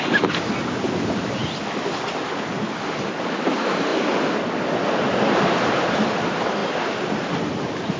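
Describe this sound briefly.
Water rushing and splashing along a sailboat's hull as it sails through choppy water, with wind buffeting the microphone.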